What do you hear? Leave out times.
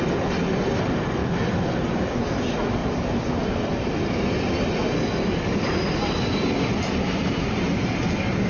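Railway passenger coaches rolling past close by along a platform: a steady rumble of wheels on the rails, with light clicks as they cross rail joints.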